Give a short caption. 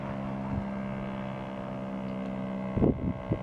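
Federal Signal STL-10A single-tone chopper siren sounding its Attack test signal: a loud, steady siren tone with a stack of overtones.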